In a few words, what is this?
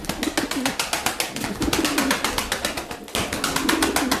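pigeon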